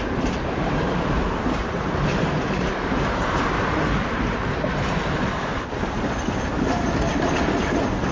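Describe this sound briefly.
A city tram running close by, a loud steady rumble of wheels on rails.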